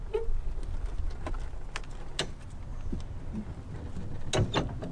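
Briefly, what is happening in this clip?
High-lift farm jack being pumped by its handle.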